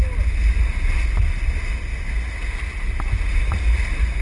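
Water rushing along the bow of a moving fishing boat, over a steady low rumble, with a few short sharp splashes.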